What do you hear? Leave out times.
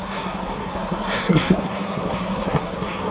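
A van drives up on a gravel road.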